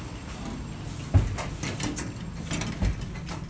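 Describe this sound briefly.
Interior of an ED4M electric commuter train: the carriage's steady low hum and rumble.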